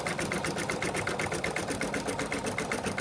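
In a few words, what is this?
embroidery machine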